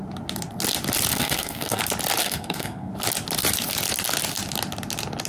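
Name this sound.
plastic wrapper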